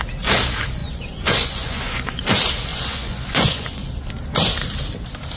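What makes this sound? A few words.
knocking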